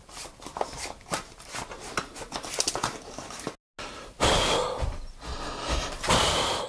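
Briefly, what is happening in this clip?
Rubber tyre bead rubbing and clicking against a road wheel rim as the tyre is worked on by hand. After a cut, a few heavy puffing breaths from a man out of breath after a very hard tyre fit.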